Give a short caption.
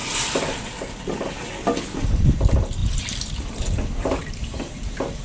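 Water poured from a steel tumbler into a metal pot of chicken curry while a wooden spatula stirs it, scraping and knocking against the pot several times.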